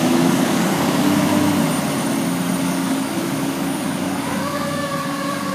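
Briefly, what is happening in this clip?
Fire truck's diesel engine running under load as it pulls away and fades into the distance.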